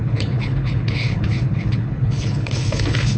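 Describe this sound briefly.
Felt-tip highlighter (Pelikan Textmarker) rubbing across paper in several short scratchy strokes while tracing the lines of a printed plan, over a steady low hum.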